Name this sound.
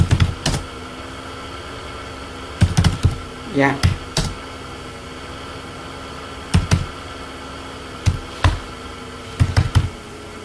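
keyboard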